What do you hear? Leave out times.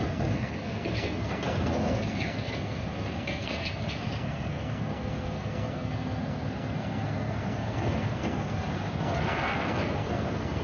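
Tracked excavator's diesel engine and hydraulics running under load. Several loud metallic scrapes and clanks come as its grapple claw grips and lifts a steel utility service body off the truck chassis.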